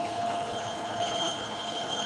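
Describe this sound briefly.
Table saw running with a steady motor hum, its blade cutting through pine boards in two louder, rougher passes. The saw cuts off abruptly, giving way to faint, irregular scratching of a pencil tracing an outline on a wooden board.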